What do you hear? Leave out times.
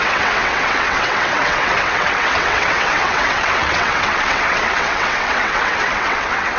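Concert hall audience applauding steadily.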